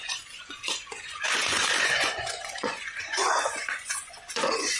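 Metal spoon clinking and scraping in a cooking pan as onions and spices are stirred, in scattered separate strokes with a denser stretch of scraping about one and a half seconds in.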